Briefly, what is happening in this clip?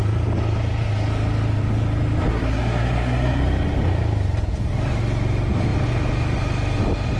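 Motorcycle ridden at a steady cruising pace, heard from the bike itself: a continuous low rumble with a faint higher whine that comes and goes.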